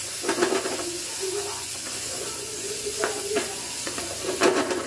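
Pork pieces sizzling in oil in a frying pan as they brown, with a spatula stirring and scraping against the pan several times.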